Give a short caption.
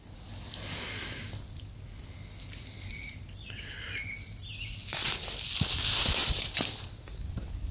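Footsteps on dry leaves and twigs.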